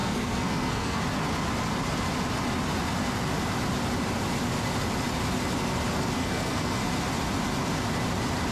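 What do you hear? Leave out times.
Heavy farm machinery running steadily.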